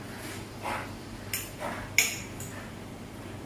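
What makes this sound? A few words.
cutlery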